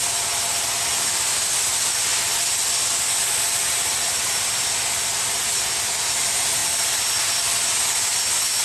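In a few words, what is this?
spray gun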